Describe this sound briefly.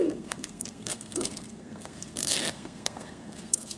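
Plastic packaging crinkling and rustling as hands handle a new tablet still wrapped in protective film, with irregular crackles and a short tearing sound.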